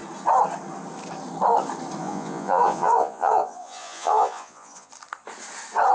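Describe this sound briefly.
A pack of feral dogs barking and yipping over and over.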